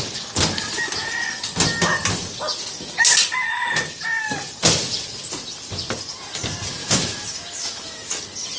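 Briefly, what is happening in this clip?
Irregular thuds of footsteps on a steel suspension footbridge deck.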